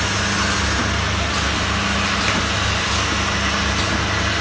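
Small-bottle filling and capping machine running: a steady motor hum with a low drone, with a few faint clicks as the rotary turntable indexes the bottles onto the conveyor.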